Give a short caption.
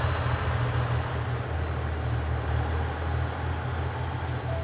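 HC85 hybrid diesel-electric train idling while stopped, its onboard diesel generator engine giving a steady low hum.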